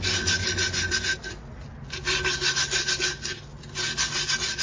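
Wet sandpaper rubbing quickly on the cut edge of a glass bottle, in three bursts of rapid rasping strokes with short pauses between them, smoothing the sharp edge.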